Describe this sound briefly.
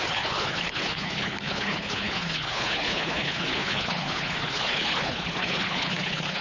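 Wind buffeting the microphone and water rushing past a boat under way, a steady loud rush.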